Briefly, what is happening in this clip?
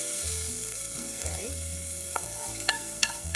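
Metal spoon scraping and tapping against a hot non-stick frying pan as freshly seared whitebait are scooped out, with a light sizzle of hot oil.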